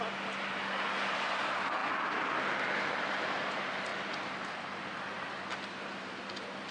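Vehicle noise, a rushing sound that swells to a peak about two seconds in and fades slowly, over a steady low hum.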